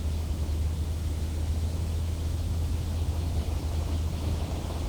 Berlin Wall of Sound, Marienfelde border 080909
Berlin, Germany